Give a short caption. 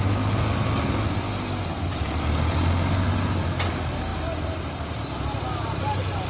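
Diesel tractor engines running hard under load, the revs swelling and easing several times, as a tractor bogged in loose sand strains to pull free and fails.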